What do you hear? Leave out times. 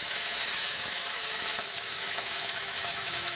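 Chopped wet cauliflower leaves sizzling in hot mustard oil in an iron kadai, a steady frying hiss.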